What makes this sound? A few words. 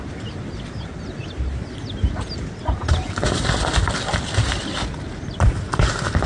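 footsteps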